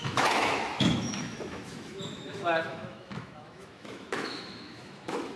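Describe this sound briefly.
Squash rally: the ball struck by rackets and hitting the court walls in a run of sharp impacts, with players' shoes squeaking on the wooden floor.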